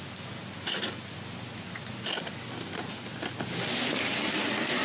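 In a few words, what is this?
model train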